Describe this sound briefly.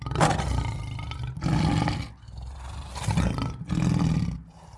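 Lion roaring: a string of loud, deep roars.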